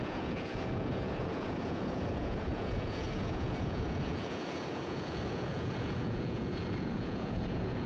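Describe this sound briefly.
Boeing 757 twin turbofan engines spooling up to takeoff thrust.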